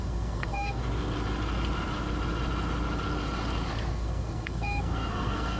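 Treat & Train remote treat dispenser beeping twice, about four seconds apart. Each short beep is followed by a few seconds of its motor whirring as it turns to dispense a treat into the tray.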